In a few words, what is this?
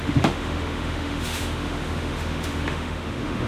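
machine hum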